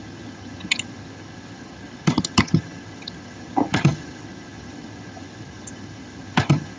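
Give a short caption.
Scattered clicks of a computer mouse and keyboard: single clicks, quick pairs and short clusters.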